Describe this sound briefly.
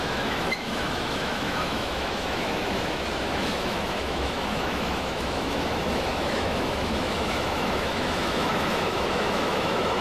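Intermodal freight train's wagons, loaded with lorry trailers, rolling past at speed with a loud, steady rumble and clatter of wheels on rail.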